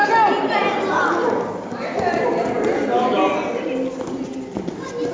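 Indistinct voices of people in a hall, talking and calling out with no clear words, loudest in the first couple of seconds and quieter after.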